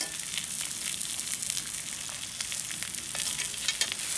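Top round steaks searing in hot melted beef tallow in a pan, a steady sizzle with frequent crackles and pops of spitting fat, as they are turned over with tongs.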